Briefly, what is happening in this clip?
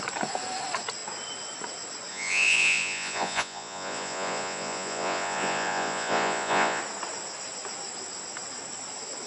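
Steady high-pitched drone of an insect chorus, crickets or cicadas.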